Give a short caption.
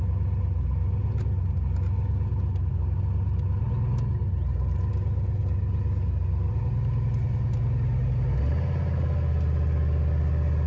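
1988 Ford Mustang (Foxbody) engine running, heard from inside the cabin while the car is driven.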